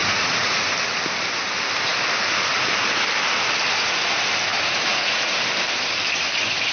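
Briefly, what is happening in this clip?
Steady splashing hiss of rainwater: rain falling, and rainwater pouring from a PVC pipe elbow into an open blue plastic barrel.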